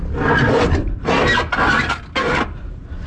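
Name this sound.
motor handling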